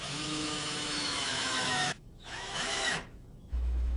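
Power drill driving screws to fasten mounting brackets, running faintly for about two seconds and then again in a short burst.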